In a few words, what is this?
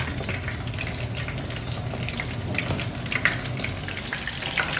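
frying food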